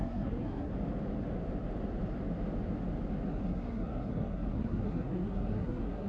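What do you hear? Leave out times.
The car ferry Kuniga's diesel engines and propellers running in a steady deep drone as she manoeuvres close alongside the quay, with water churning at the stern.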